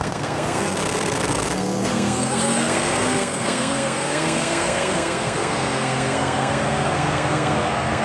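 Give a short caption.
A modified station wagon and a Ford Taurus drag racing side by side, their engines revving up hard through the gears as they accelerate down the strip.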